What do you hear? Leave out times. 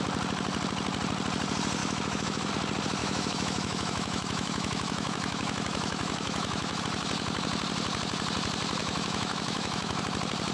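Homemade engine-driven circular sawmill (serkel) ripping a teak log lengthwise. The engine runs steadily under load while the big blade cuts, and the cutting hiss swells and fades as the log is fed through.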